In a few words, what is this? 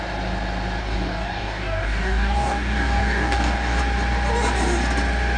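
excavator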